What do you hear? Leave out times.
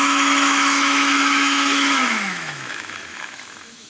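Electric blender grinding roasted peanuts in two runs.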